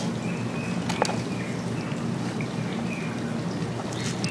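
A hand working in a plastic basin of water: faint sloshing with two small sharp clicks about a second apart. Faint bird chirps behind.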